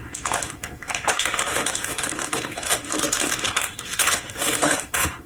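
Small plastic zip-top bag crinkling and crackling in the hands as a necklace is taken out of it: a quick, irregular run of light crackles that stops shortly before the end.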